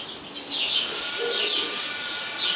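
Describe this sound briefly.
Lego Mindstorms NXT servo motors and their gearing whining as they drive a Lego Technic truck, the pitch wavering up and down.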